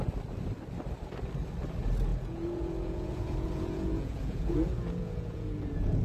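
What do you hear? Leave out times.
Porsche GT4's flat-six engine running hard on track, its pitch climbing several times as it pulls through the gears, over a steady low road rumble, with a few sharp knocks.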